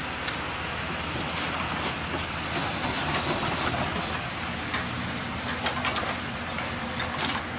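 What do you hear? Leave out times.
Hyundai crawler excavator's diesel engine running steadily under hydraulic load while its forestry grapple picks up and swings pine logs.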